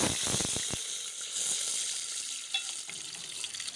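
Curry leaves and spices tossed into hot oil in a pot: a sudden loud sizzle with crackling that fades over the next few seconds to a steadier, quieter sizzle.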